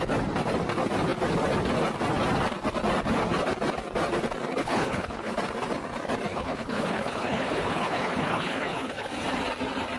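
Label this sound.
firecrackers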